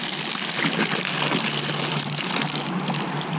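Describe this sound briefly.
Water pouring out of a plastic-bottle minnow trap and splashing into a creek.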